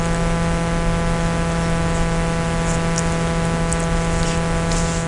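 Steady electrical hum and hiss in the recording, a loud buzz with many evenly spaced overtones over a bed of static-like noise, fading out near the end.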